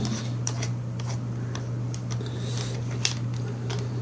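Scattered light clicks and taps of a cordless drill and a small bit being handled as the bit is fitted into the chuck, over a steady low hum.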